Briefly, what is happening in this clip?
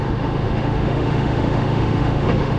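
Motorcycle engine running while riding at street speed, with wind rushing over the microphone.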